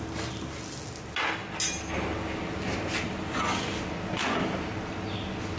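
A metal spatula knocking against an iron tawa as a stuffed paratha is turned over, a few sharp clinks with the loudest about four seconds in.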